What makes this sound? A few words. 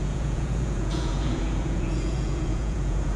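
chalk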